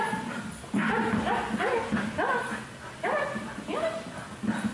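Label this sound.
dog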